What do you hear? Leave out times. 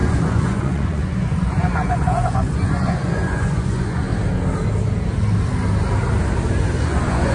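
An engine running steadily throughout, a continuous low drone.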